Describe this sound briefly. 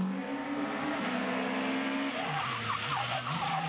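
Rally cars passing one after another on tarmac stages, engines revved hard, the pitch repeatedly climbing and dropping through gear changes and lifts, with tyre squeal as they slide through the bends.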